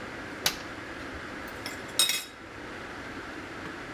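Metal fork clinking on dishes: one sharp clink about half a second in, a louder short clatter about two seconds in, and a faint tap near the end, over steady fan noise.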